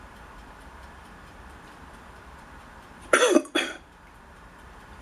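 A person coughs, two short bursts about three seconds in, over a steady low hiss.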